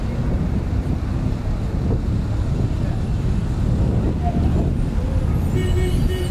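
Road traffic with a steady low rumble of passing cars, and a car horn sounding in a run of short toots near the end.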